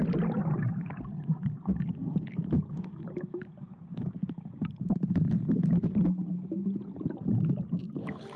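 Water bubbling and churning heard underwater through a phone's microphone in a sealed waterproof case, muffled with the treble cut off, with many small knocks and clicks. Near the end the sound opens up again as the case breaks the surface.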